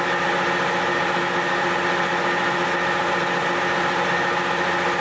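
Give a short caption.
UMM-20 universal testing machine running with a steady, even hum of several fixed tones as its platens slowly compress a wooden cube across the grain.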